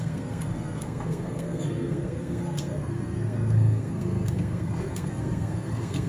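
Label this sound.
road traffic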